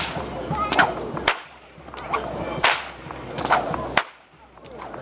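A whip cracking repeatedly: about six sharp, separate cracks, the loudest two about one and a half seconds in and about four seconds in.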